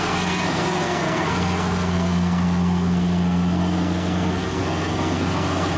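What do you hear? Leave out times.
Diesel engine of a Kubota DC-70 rice combine harvester running steadily under way.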